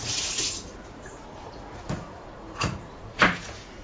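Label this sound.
knife sharpening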